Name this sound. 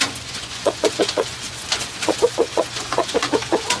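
chicken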